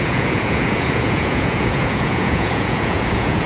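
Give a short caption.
Steady rushing noise of river water pouring over a low concrete weir.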